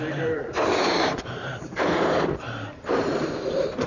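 A man blowing up a rubber balloon by mouth: about four forceful puffs of breath into it, with gasping breaths taken in between.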